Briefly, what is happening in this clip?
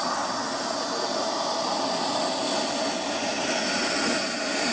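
Model gas turbine of an Avanti S RC jet running at idle while taxiing: a steady high whine over a rushing hiss, growing steadily louder as the jet comes closer.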